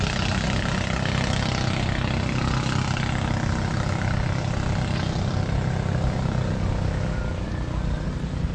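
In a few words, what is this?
engine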